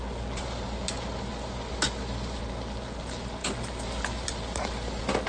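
Metal tongs clicking and tapping against a pan as pieces of browned chicken are laid into gravy, a few scattered clicks with a quicker run near the end, over a steady low hum.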